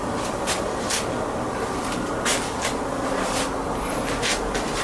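A cat squirming and rolling about with its head in a bag, the bag giving off scattered short crinkles and rustles at irregular moments, over faint room tone.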